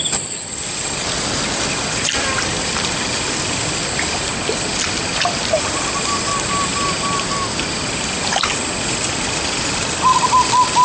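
Steady high-pitched chorus of insects such as crickets in swampy grassland, with a few sharp clicks. Twice there is a run of short, evenly repeated notes, once in the middle and again near the end.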